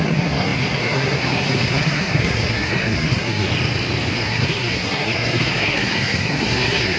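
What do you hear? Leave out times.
Steady low drone of a passing engine, slowly fading away.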